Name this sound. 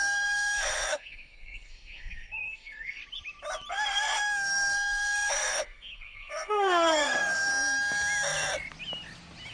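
rooster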